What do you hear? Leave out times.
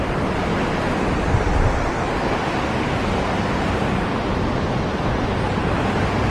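Steady rushing outdoor noise of wind buffeting the microphone over the sound of the flowing river.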